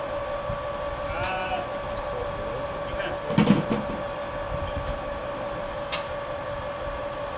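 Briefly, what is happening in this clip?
Small electric wort pump running with a steady whine as it pushes wort through a plate chiller.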